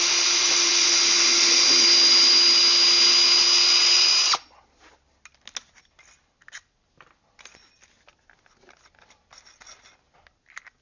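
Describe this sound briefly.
DeWalt 20V MAX cordless drill spinning up and running steadily as it bores a pilot hole into the side of a wooden birdhouse.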